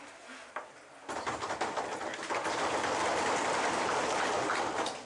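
Drum roll: rapid, dense drum strokes starting about a second in, holding for about four seconds, then fading away near the end.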